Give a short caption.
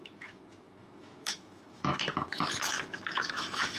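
Scissors making scattered short snips through a paper envelope.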